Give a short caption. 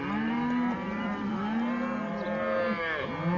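A herd of cattle mooing, many long calls overlapping one another without pause.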